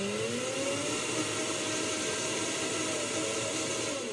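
Countertop blender running on a thick mix of frozen banana and almond milk. Its motor pitch rises shortly after the start, holds steady, then winds down near the end.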